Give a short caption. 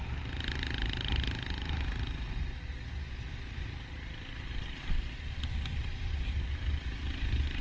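Motorcycle riding at road speed, heard from a camera on the bike. The engine runs under a steady, uneven low rumble of wind on the microphone.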